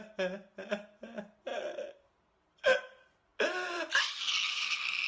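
A man sobbing loudly in short, gasping cries, about two a second, then breaking off briefly before a long, strained wailing cry from about four seconds in.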